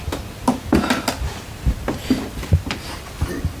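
A handful of light, separate knocks and rustles, spread unevenly: the handling noise and steps of people moving about a small room with a handheld camera.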